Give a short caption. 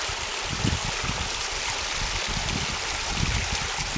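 Sewage overflow from a surcharged manhole, water forced up out of the lid and running across mud into a creek: a steady rush of flowing water.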